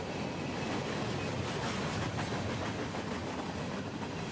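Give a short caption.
Freight train cars (gondolas and covered hoppers) rolling past, a steady rumble of steel wheels with clicking over the rails.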